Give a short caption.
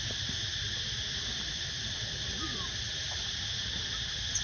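A steady, high-pitched insect chorus of crickets or cicadas drones without a break.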